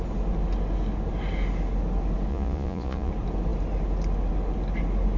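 Steady low rumble of a car idling, heard from inside the cabin, with a few faint small clicks over it.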